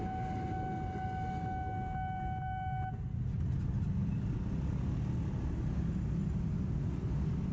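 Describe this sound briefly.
A level-crossing warning alarm sounds one steady tone over the rumble of a passing electric commuter train.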